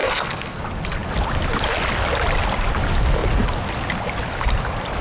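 Shallow seawater sloshing and splashing around a wading angler's legs as a snook is released by hand and swims off, with a few short splashes.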